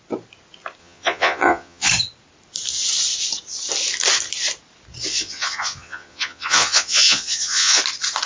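A few light clicks and knocks, then clear plastic film and paper sheets crinkling and rustling in two spells as they are handled and shifted.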